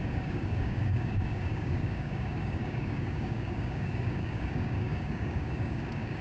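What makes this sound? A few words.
thunder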